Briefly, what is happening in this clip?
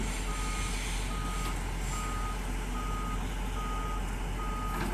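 Hyundai wheel excavator's diesel engine working under hydraulic load.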